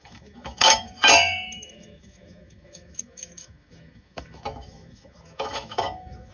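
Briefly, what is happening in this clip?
Hand tools and loose steel suspension parts clicking and clinking as an 18 mm bolt is undone from a removed rear suspension bushing bracket.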